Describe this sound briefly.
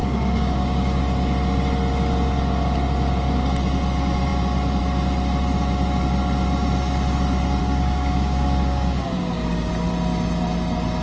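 Caterpillar 3126 inline-six turbo diesel running at steady speeds.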